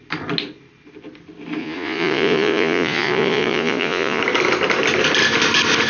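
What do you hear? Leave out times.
Balls rolling down a marble run: a few separate knocks and short rattles as they start off.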